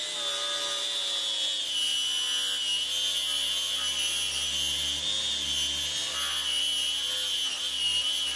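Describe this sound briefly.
Electric angle grinder with a felt buffing wheel running at speed, polishing a steel axe head: a steady high-pitched motor whine.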